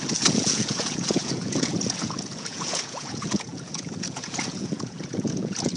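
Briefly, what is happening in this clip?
Wind buffeting the microphone over water splashing and hissing along the hulls of a Hobie Adventure Island sailing kayak under way on choppy sea.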